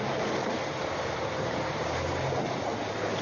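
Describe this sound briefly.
A fishing boat's engine running under way, with water rushing along the hull and wind over the microphone.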